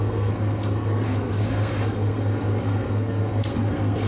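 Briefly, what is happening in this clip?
Wet, squishy sounds of rice and curry being mixed and squeezed by hand on a steel plate, with chewing and scattered small clicks, over a steady low hum.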